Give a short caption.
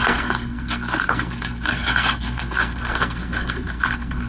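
A Hot Wheels blister pack being opened by hand: irregular clicks, crackles and scrapes of stiff plastic and cardboard.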